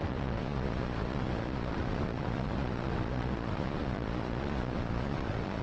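A river waterfall rushing steadily, an even wash of falling white water.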